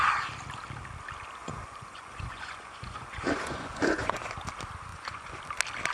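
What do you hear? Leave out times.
Choppy sea water sloshing and gurgling around a camera held at the surface.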